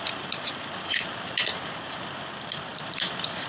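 Scattered light ticks and small crisp rustles of fingers handling small cardstock flowers and adhesive foam dimensionals, pressing them onto a paper topper.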